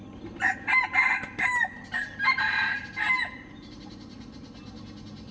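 Rooster crowing: one cock-a-doodle-doo of several syllables, about three seconds long, starting just under half a second in.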